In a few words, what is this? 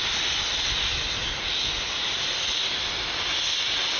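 steam locomotive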